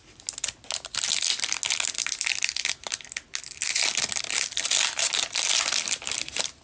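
Foil wrapper of an O-Pee-Chee Platinum hockey card pack crinkling and tearing open by hand, in two long spells of crackling.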